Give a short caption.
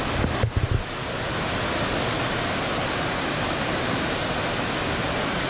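Mountain creek rushing over rocks and small cascades: a steady, even rush of water.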